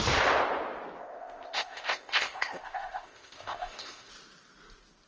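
A single rifle shot about a third of half a second in, its sound trailing off through the bush over a second or so, followed by a quick run of sharp clicks.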